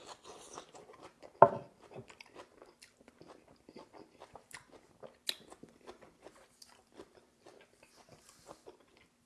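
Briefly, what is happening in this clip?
Close-miked crunching and chewing of a mouthful of coleslaw, with many small crackles and wet mouth clicks.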